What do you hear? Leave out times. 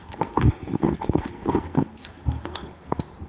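A person chewing a BeanBoozled jelly bean: a run of soft, irregular mouth clicks and smacks.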